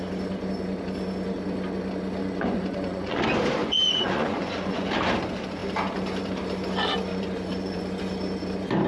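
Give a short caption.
International Harvester 1206 tractor's diesel engine running steadily.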